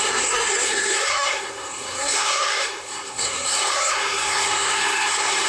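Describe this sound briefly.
Eachine Falcon 210 Pro racing quadcopter's brushless motors and stock propellers, on a three-cell battery, spinning up into a steady high buzzing whine as it hovers.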